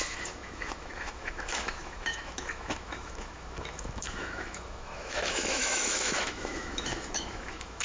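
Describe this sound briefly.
Close-miked chewing and wet mouth clicks of a person eating stir-fried mi goreng noodles.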